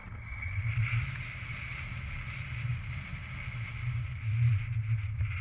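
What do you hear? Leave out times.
Wind buffeting the microphone.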